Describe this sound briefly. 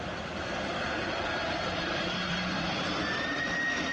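Boeing 767-2EY tanker's twin turbofan engines on landing approach: a rushing jet noise that grows steadily louder as the aircraft comes closer.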